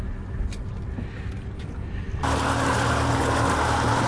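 Low wind rumble with a few faint clicks, then an abrupt cut about halfway in to a boat's engine running steadily under a wash of wind and water noise.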